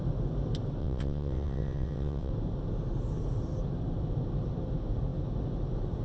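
Automatic car wash machinery running, heard from inside the car: a loud, steady rumble with a faint hum, and two short high clicks about half a second in.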